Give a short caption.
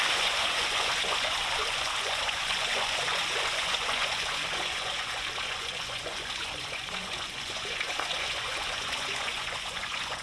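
Water pouring in a curtain off the Tobashi wooden aqueduct bridge and splashing into the canal below: a loud, steady rush.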